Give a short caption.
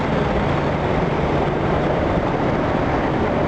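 KiHa 40 diesel railcars running past at close range: diesel engine running and wheels rolling on the rails, steady and loud throughout, with a faint high whine over it.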